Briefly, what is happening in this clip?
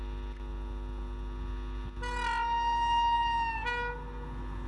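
WAP-7 electric locomotive's shrill horn sounding a long blast and a short one over a steady hum.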